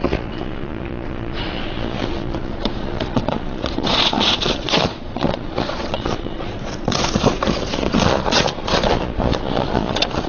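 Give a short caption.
Cereal packaging being handled and opened: the plastic inner bag of a cereal box crinkling and rustling as it is pulled from the cardboard box and torn open, with the cereal shifting inside and small knocks of cardboard on the table.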